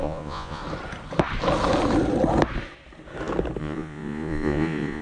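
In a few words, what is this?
wind noise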